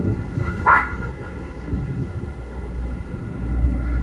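Golden retriever whining at a closed glass balcony door: a wavering whine tails off at the start, then one short, high yip rises sharply in pitch about a second in.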